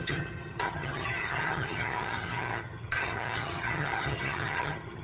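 Metal kitchen utensils clicking and scraping against dishes: a few sharp clicks, two stretches of scraping, then a quick run of ringing clicks near the end.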